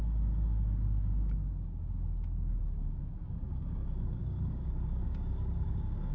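Semi truck's engine and tyres rumbling steadily inside the cab while driving at highway speed.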